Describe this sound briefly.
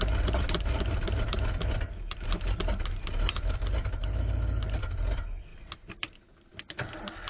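1986 Ford F150's carbureted 302 V8 cranking on the starter with the throttle pumped, catching and running rough.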